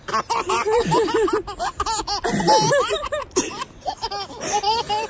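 A baby laughing heartily in a quick run of high-pitched, breathy laughs that repeat several times a second.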